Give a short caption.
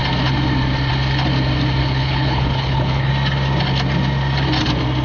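Farmall 560 tractor engine running steadily under load, driving a New Holland Super 66 small square baler through its PTO shaft as it picks up a windrow of hay.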